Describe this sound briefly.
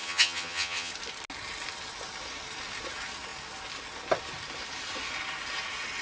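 Cheese and oyster gratin sizzling in a cast-iron Dutch oven over a gas burner.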